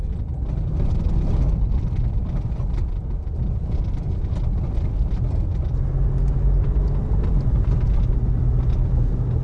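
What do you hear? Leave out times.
Vehicle driving on an unsealed red dirt road, heard from inside the cabin: a steady low engine drone and road rumble.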